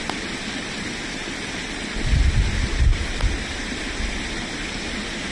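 Steady outdoor hiss, with a gust of wind buffeting the microphone for about a second midway through as a low rumble, and two faint clicks.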